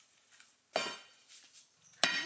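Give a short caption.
Steel digging bar driven into a sandstone boulder to break out stone.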